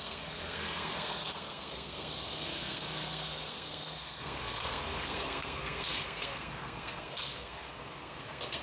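Sauce bubbling and sizzling in a wok over a gas burner, a steady hiss that gives way about four seconds in to a few sharp clanks and scrapes of a spatula against the wok.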